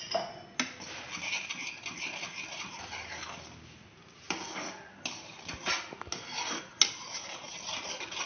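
A metal spoon stirring a thick mango-pulp and sugar mixture in a kadhai, scraping along the pan with a few sharp knocks of the spoon against the metal, and a quieter stretch a little after the middle.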